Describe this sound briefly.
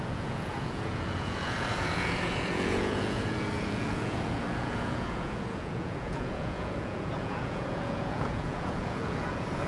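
Busy city street: a steady din of road traffic, cars and motorbikes passing.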